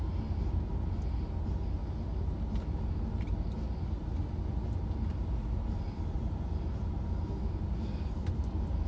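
Steady low rumble of an idling car engine heard inside the parked car's cabin, with a few faint clicks and scrapes of a plastic fork working food in a takeout container.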